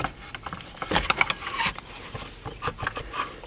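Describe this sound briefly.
Seatbelt retractor reel being worked loose and slid out from behind plastic pillar trim: a run of sharp clicks, knocks and scrapes of plastic and metal.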